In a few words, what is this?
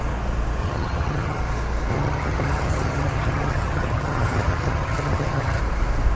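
vehicle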